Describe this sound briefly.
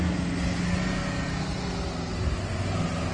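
Volkswagen Jetta's engine running at a steady idle.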